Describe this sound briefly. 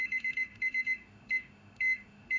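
Microwave oven control dial beeping as the timer is turned up to two minutes: short, high chirps, sometimes several in quick succession.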